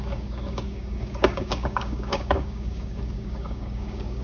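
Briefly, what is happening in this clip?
Scattered light metallic clicks and taps of a pole saw chain being fitted by hand onto its guide bar, with a steady low hum underneath.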